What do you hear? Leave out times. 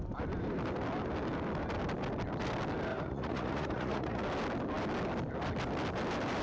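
Drift cars sliding through a corner, engines held at high revs while the rear tyres spin and smoke, loud and steady.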